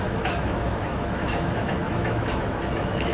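Low, steady room hum with faint ticks scattered irregularly through it.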